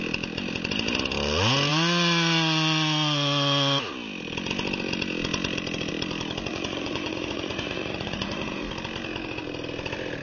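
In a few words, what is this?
chainsaw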